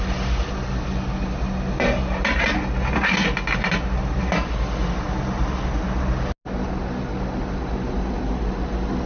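Stainless steel lid being set onto an idli steamer pot: a few sharp metal clinks and clatters about two to four seconds in. Under it runs a steady low rush from the gas burner heating the pot.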